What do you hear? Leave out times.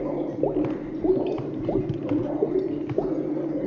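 Fermenting wine bubbling: carbon dioxide gurgling through water-filled airlocks in small, irregular pops, over a steady low hum.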